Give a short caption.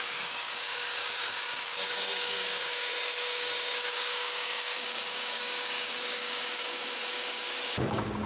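Handheld electric paddle mixer running at a steady speed, a high, even whir with a faint steady whine, as its paddles churn injected foam into cement slurry.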